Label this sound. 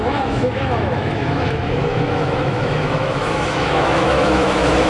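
race car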